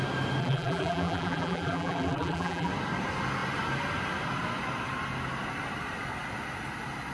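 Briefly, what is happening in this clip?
LA Metro light rail trains in an underground station: the steady rumble and hum of the cars, with a motor whine that glides in pitch as a train moves.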